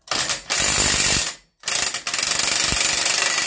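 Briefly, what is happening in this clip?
Cordless impact driver hammering on a chainsaw clutch to break it loose.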